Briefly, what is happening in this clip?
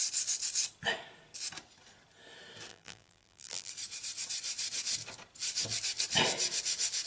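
Hand-held wire brush scrubbing a rusty adjustable wrench in a tub of liquid: bouts of rapid rasping strokes with short pauses between them.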